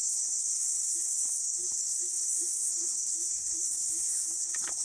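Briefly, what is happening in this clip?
Loud, steady high-pitched drone of insects in tropical bush.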